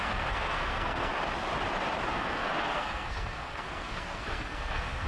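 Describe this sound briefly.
Wind rushing over an action camera's microphone while skiing downhill, with the skis hissing and scraping over packed snow.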